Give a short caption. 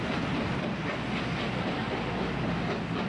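GWR Castle class four-cylinder 4-6-0 steam locomotive 7029 'Clun Castle' working under load, its exhaust beating in a quick, even rhythm with steam hiss.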